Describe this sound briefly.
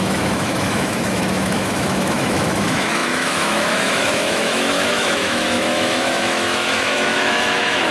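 Drag cars' engines at the strip.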